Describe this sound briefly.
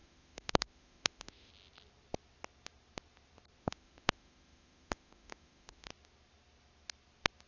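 Irregular crackle and sharp pops over a steady hiss and low hum: surface noise on the otherwise silent soundtrack of an old film transfer.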